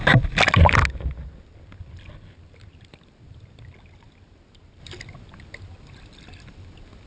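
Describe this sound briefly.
Inflatable kayak being paddled, heard muffled through a sealed waterproof camera housing at the waterline: scattered knocks and water noise.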